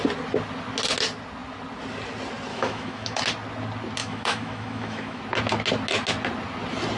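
Irregular sharp clicks and taps of small plastic pet enclosures being handled, some coming in quick clusters, over a low steady hum.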